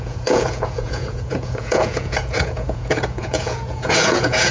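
Rigid cardboard headphone packaging being handled and opened: sharp clicks and taps, the loudest two in the first two seconds, then a burst of rustling and scraping near the end.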